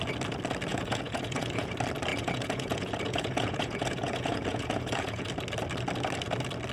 Tempelhofer Feld, Berlin, Deutschland - wind wheel, Almende Kontor
wind is the protagonist on the Tempelhof field. this part, called Almende Kontor, is dedicated to an experimental urban gardening project. even on winter days people sit here and enjoy the sun and sky, or their self build wooden schrebergarten castles... an adventurous wind wheel emsemble rattles in the wind.
(SD702, AT BP4025)
Berlin, Germany, 28 December 2012, 13:30